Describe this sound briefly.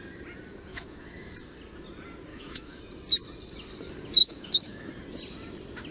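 Hawfinch calls.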